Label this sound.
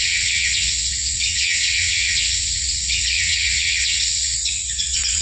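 swiftlet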